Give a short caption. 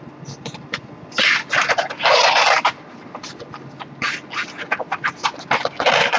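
Cardboard LaserDisc jackets being handled, folded and slid against one another. Scattered light clicks and rubs.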